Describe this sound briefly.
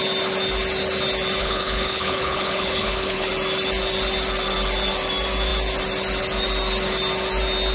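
Long-handled electric drywall sander running steadily with a constant motor whine and hum, its spinning disc grinding against a textured acoustic ceiling.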